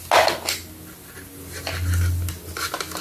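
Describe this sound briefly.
Handling noise from a flat Ethernet cable and a plastic network cable tester being moved and plugged together by hand: scattered rustles and a few sharp clicks.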